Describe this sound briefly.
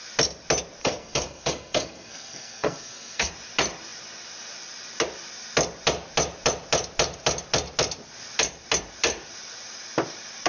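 Hammer blows on a punch knocking the rusted needle-roller bearing out of a Kawasaki KX250 Uni-Trak linkage rocker clamped in a bench vise.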